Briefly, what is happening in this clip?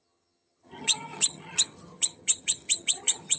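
Siri-siri kecil calling.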